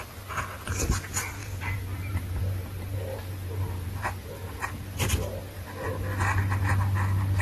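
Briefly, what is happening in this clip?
Craft knife blade scratching and ticking faintly as it cuts through masking tape on a painted board.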